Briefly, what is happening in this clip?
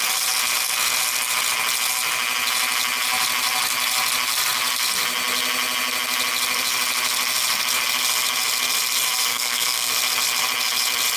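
Dremel rotary tool with a fine pointed bit running at high speed, a steady whine as it grinds sandy matrix off a fossil scallop shell.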